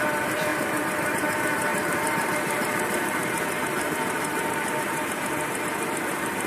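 Two-line automatic V-fold facial tissue machine running steadily: an even mechanical hum with several steady tones and a fast, regular ticking.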